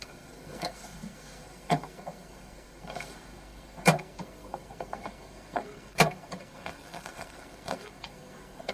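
Sharp, irregular clicks and knocks one to two seconds apart, two louder ones in the middle, over a faint steady low hum.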